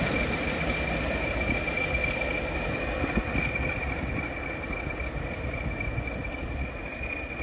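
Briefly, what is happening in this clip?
A diesel-hauled passenger train passing at speed: the coaches rumble by on the rails.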